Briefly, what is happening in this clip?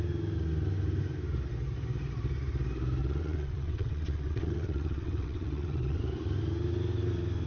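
CFMoto 400NK motorcycle engine running while it is ridden over a rough dirt road, mixed with steady wind noise.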